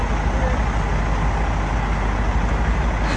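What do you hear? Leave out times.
Heavy diesel tow truck idling steadily.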